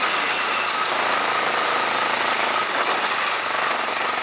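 Motorcycle running steadily under way, its engine drone mixed with wind and road rumble on the bike-mounted action camera's microphone.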